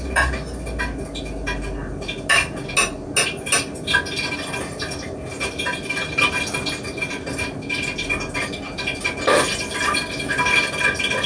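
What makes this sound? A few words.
dishes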